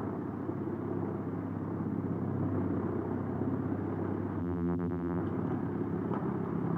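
Eschlböck Biber 84 truck-mounted drum chipper running steadily under load as it chips waste boards, a continuous low drone with a few faint clicks.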